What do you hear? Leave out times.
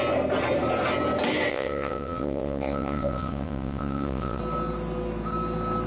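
Forklift engine running, its pitch shifting a couple of times.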